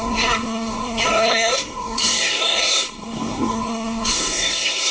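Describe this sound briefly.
Water-cooled 2.2 kW spindle of a 6040 CNC mill cutting a thin aluminium plate under water flood coolant: a steady spindle whine, with harsher bursts of cutting noise that come and go several times as the cutter moves through the metal.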